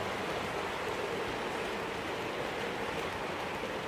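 Hornby OO gauge Class 43 HST model train with a long rake of coaches running past on the track: a steady rolling hiss of wheels on the rails.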